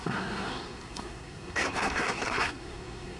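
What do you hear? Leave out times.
Metal herb grinder being twisted by hand.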